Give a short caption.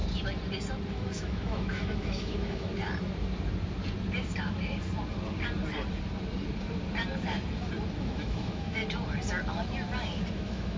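Seoul Line 2 subway train running, heard from inside the car: a steady low rumble of wheels and running gear with frequent light clicks and ticks, and a faint whine that slowly falls in pitch.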